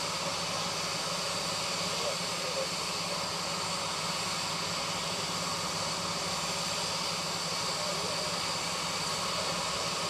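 Natural gas escaping from a ruptured gas line: a steady, jet-like hissing rush, with a steady low hum underneath.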